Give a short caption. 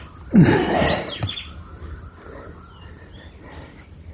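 Insects droning steadily in a high, even band, with scattered faint steps and rustles on the trail.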